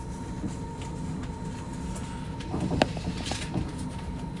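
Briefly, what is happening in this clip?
Mountain railway train running: a steady low rumble with a constant thin whine and a few sharp clacks.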